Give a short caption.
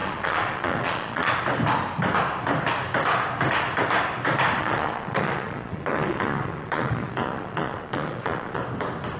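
Table-tennis rally.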